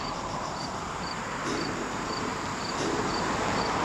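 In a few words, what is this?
insect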